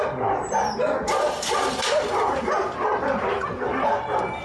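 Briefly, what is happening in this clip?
A dog yipping and barking in short calls in quick succession.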